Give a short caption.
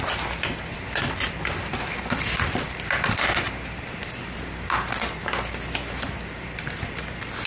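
Diamond painting canvas and its protective cover sheet being unfolded and peeled back by hand: quiet, irregular crinkles and crackles of stiff paper and coated canvas.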